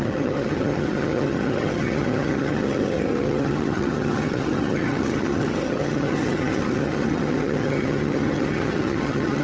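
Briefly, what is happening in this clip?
Hong Kong airport automated people-mover shuttle train running steadily through a tunnel, heard from inside the cabin as an even running rumble.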